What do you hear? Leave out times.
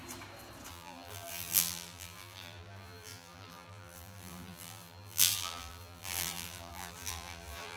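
Giant panda eating bamboo shoots: irregular crunching and cracking as it bites and strips the stems.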